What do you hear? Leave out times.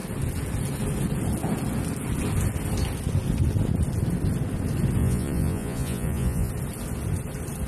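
Heavy rain pouring steadily in a rainstorm, with wind rumbling on the microphone.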